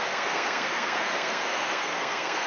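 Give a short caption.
Heavy rain falling on a greenhouse roof of 80-micron UV plastic sheeting, a steady, even hiss with no single drops standing out.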